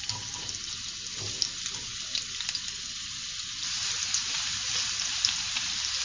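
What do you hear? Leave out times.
Sliced carrot sticks dropped into hot oil in a frying pan, sizzling and crackling with many small pops.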